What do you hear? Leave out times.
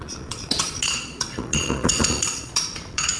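Metal spoon stirring in a glass bowl, clinking against the sides in a quick, irregular run of ringing clinks.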